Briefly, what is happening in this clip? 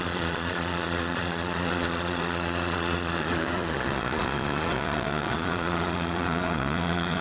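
Kubota tractor's diesel engine running steadily under load while it ploughs through a flooded paddy, with water and mud splashing around the wheels.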